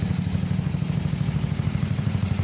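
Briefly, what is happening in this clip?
Triumph 750 parallel-twin motorcycle engine running steadily.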